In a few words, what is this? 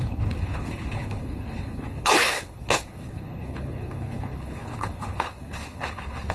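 packing tape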